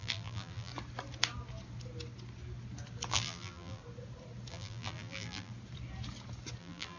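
A squirrel's claws scuffling and scratching faintly on carpet, with a few sharper ticks scattered among them, over a low steady hum.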